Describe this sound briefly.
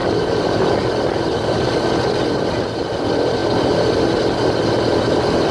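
Airboat engine and propeller running steadily while the boat cruises slowly, a constant loud drone with no change in pitch.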